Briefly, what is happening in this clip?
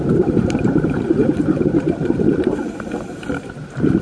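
Scuba diver's exhaled bubbles rushing out of the regulator, heard underwater: four long bubbling bursts with short quieter pauses between them as the diver breathes in.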